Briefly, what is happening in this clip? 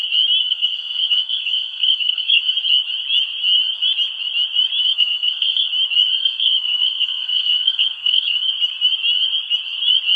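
A dense, steady chorus of many frogs calling together, a high-pitched peeping that goes on without a break.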